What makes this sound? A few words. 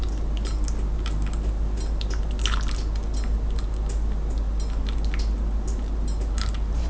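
clicks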